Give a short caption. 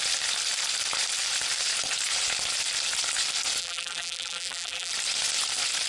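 Food frying in hot oil in a kadai: a steady sizzle with scattered sharp pops and clicks.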